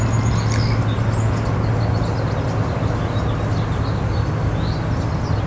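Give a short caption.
Steady low rumble of distant traffic, with small birds chirping faintly now and then.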